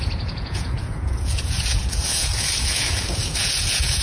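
Chickens scratching through dry fallen leaves, the leaves rustling and crackling in short spells that grow busier toward the end, over a low steady rumble.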